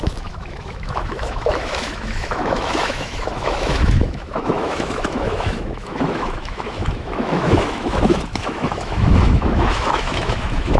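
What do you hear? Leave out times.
Wind noise on the microphone with irregular splashing in shallow water.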